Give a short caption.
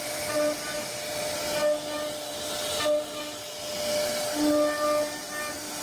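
CNC router spindle whining at a steady pitch while its bit carves a wooden door panel, with the hiss of the wood being cut. The whine grows and fades as the bit's load changes.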